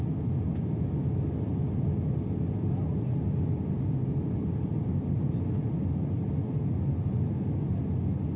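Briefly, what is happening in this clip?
Steady cabin noise inside an Airbus A321 airliner in flight: the low rumble of its jet engines and rushing airflow, with a faint steady hum on top.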